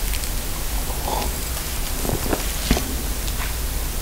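A person sipping and swallowing beer from a glass, heard as a few faint, short clicks and soft mouth sounds over quiet room tone.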